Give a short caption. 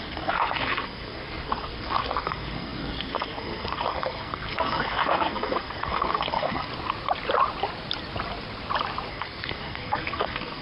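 Kayak being paddled on calm water.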